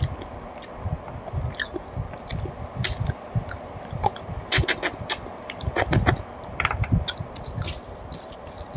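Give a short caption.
Close-miked mouth sounds of a person biting and chewing mutton paya, goat trotter pieces in curry eaten by hand and sucked off the bone: wet chewing with many irregular sharp clicks.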